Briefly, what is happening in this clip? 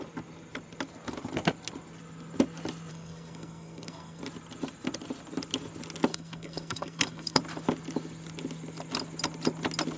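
Screwdriver with a Torx bit working a rusted screw in a car's license plate light housing: irregular small metallic clicks and ticks of the tool against the screw and sheet metal, over a steady low hum.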